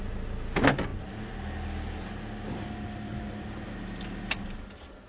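A Toyota Corolla's four-cylinder engine idling in the cabin, with a loud clunk about half a second in and a few sharp clicks near the end, where the engine rumble falls away.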